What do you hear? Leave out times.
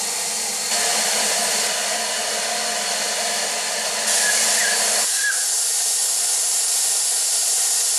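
Steam steam locomotive, a double Fairlie, hissing loudly and steadily as it vents steam from its open cylinder drain cocks while moving off.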